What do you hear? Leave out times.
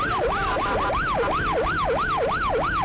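Siren in a fast yelp.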